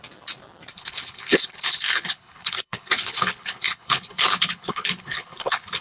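Foil wrapper of a baseball card pack crinkling and crackling as it is torn open and peeled apart by hand: a busy run of sharp, irregular crackles and rustles.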